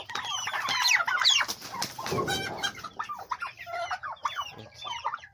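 Chickens clucking, with many short high chirping calls overlapping throughout, and a brief rustling noise about halfway through.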